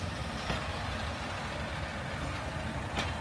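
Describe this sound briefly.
Class 143 Pacer diesel multiple unit running in past the platform with a rising rumble and a few clicks from the wheels.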